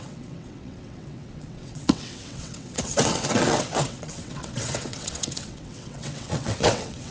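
Cardboard box and packaging being opened and handled: a sharp click about two seconds in, a burst of rustling a second later, and a few more knocks and clicks later on.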